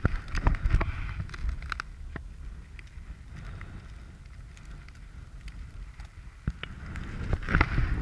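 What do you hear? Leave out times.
Mountain bike ridden through snow in a storm: a steady low wind rumble on the camera's microphone with clicks, knocks and rattles from the bike.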